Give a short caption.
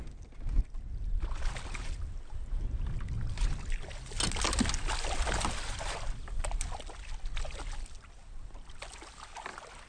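Wind buffeting the microphone, with water splashing as a hooked brook trout thrashes and is scooped into a landing net beside the kayak.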